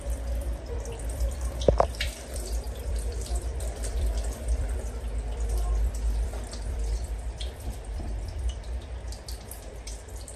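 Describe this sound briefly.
Handheld shower head spraying water onto a baby monkey's wet fur and splashing onto a plastic stool and tiled floor, with dripping.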